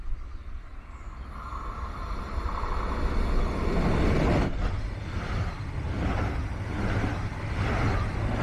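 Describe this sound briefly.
Double-deck regional express push-pull train passing through at speed, its electric locomotive pushing at the rear.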